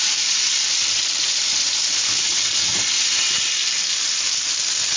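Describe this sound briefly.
Bubble and squeak potato cakes sizzling steadily as they fry in hot vegetable oil in a frying pan.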